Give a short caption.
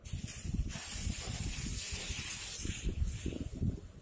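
Dosa batter sizzling on a hot tawa as it is poured from a ladle and spread in circles.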